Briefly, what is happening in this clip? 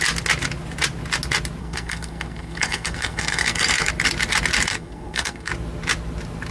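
GAN 356 Air SM magnetic 3x3 speedcube being turned fast by hand during a solve: runs of quick plastic clicks and clacks as the layers turn and snap into place, broken by short pauses.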